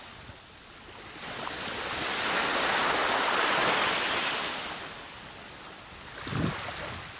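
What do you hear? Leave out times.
Baltic Sea waves washing onto a sandy beach.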